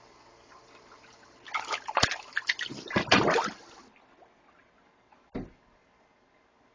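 Water splashing and sloshing as a catfish feeds on bologna at the surface: a flurry of splashes lasting about two seconds, then one short splash a little later.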